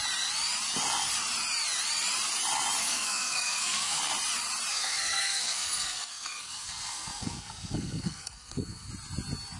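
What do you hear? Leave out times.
Cordless drill turning an auger bit as it bores down into sandy clay loam, the motor whining steadily, its pitch wavering up and down with the load.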